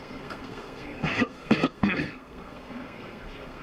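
A person's voice, briefly, a little over a second in, over steady background noise.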